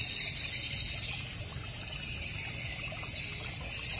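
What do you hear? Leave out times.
Water splashing and trickling steadily from a tiered garden fountain.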